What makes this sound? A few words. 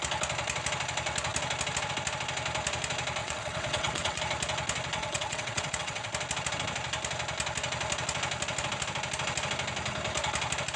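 diesel engine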